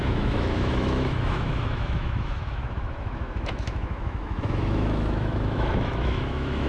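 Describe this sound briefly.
Honda Super Cub C125's single-cylinder four-stroke engine and exhaust on the move, pitch climbing and dropping back several times as it accelerates and eases off.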